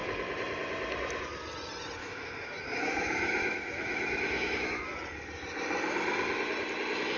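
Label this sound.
RC excavator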